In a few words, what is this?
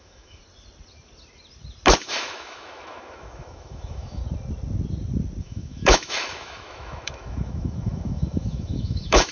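pistol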